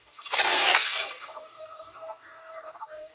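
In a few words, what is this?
cast net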